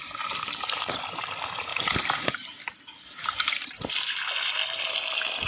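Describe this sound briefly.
Water poured from a metal pot onto raw rice in a steel bucket.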